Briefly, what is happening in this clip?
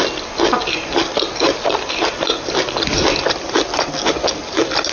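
A person chewing mouthfuls of boiled yam with leafy vegetable sauce close to the microphone: quick, irregular wet mouth clicks and smacks, with now and then a louder bite.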